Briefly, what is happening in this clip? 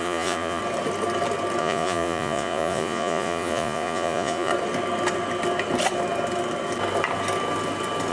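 Electric meat grinder running steadily while grinding pork, a steady motor whine with a few light clicks.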